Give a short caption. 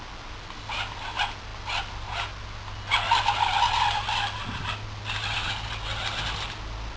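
Small electric walking robot (Theo Jansen–style linkage walker, driven by DC motors through an H-bridge) running.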